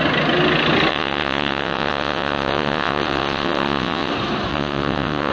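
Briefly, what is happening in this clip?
Ruston diesel shunting locomotive's engine running as the locomotive approaches slowly, growing louder as it comes closer.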